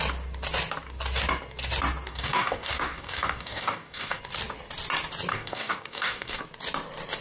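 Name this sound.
knife chopping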